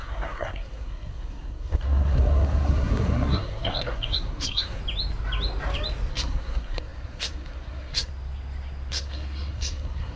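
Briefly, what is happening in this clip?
Small birds chirping in quick repeated calls, with a chicken clucking a few times, over a steady low rumble.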